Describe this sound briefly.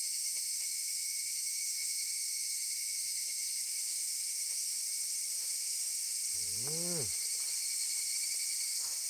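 A steady, dense chorus of insects chirring in the grass and trees, unchanging throughout.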